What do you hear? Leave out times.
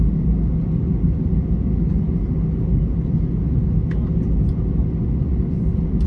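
Cabin noise of an Airbus A321 airliner taxiing: a steady low hum with rumble beneath it.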